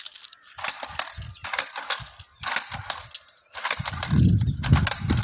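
Hand-held jab planter stabbed into dry, stony soil to sow maize seed one grain at a time: repeated crunching and scraping of soil and grit with sharp clicks. A low rumble joins in about four seconds in.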